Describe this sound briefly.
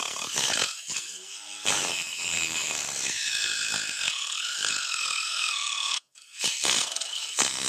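Homemade circular saw driven by a 775 DC motor, running with a high whine whose pitch keeps dipping and recovering as the blade cuts into a wooden board.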